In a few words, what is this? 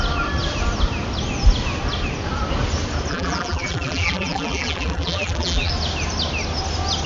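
bird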